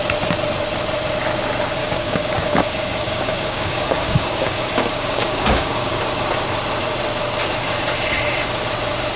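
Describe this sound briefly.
Subaru Legacy B4 2.5GT's turbocharged 2.5-litre boxer four-cylinder engine revved in neutral.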